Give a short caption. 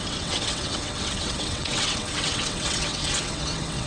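Manual wheelchair rolling over river cobbles and gravel.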